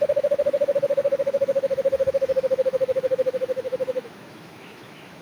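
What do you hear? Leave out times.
White-eared brown dove call played through a speaker as a lure.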